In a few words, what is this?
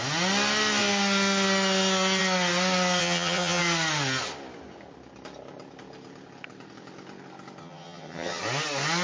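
chainsaw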